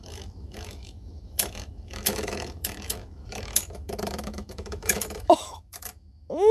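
Two metal Beyblade spinning tops, Flame Sagittario and Big Bang Pegasus, whirring as they spin in a plastic BeyStadium, with sharp clacks several times at irregular moments as they collide.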